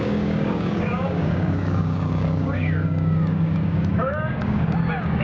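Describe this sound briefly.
Race cars running laps on an oval short track, the engines droning steadily with rises and falls in pitch as they rev through the turns.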